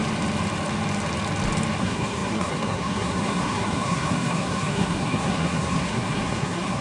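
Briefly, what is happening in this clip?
Coated banana fritters (pisang goreng) frying in hot oil in a pan, a steady dense sizzle with fine crackling.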